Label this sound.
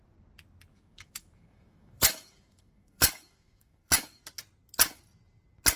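airsoft rifle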